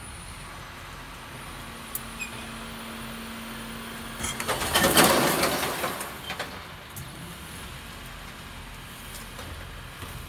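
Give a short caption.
Rear-loading garbage truck running with a steady low hum while its lifter tips a large metal waste bin into the hopper.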